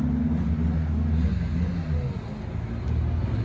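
Stunt show car engine running. Its pitch drops about halfway through as the car eases off.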